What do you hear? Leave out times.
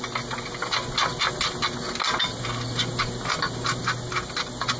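Scattered light metallic clicks and taps of nuts, bolts and washers being handled and fitted to a steel cart beam. They come in small bunches.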